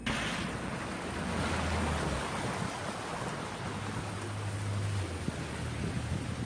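Small motorboat pushing through floating river vegetation: a steady rushing noise with wind on the microphone and a low engine hum underneath, starting abruptly just after the beginning.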